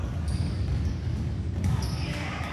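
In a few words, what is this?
referee whistle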